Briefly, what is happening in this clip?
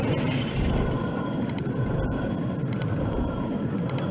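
Coaches of a 15-inch-gauge miniature railway train rolling past at close range.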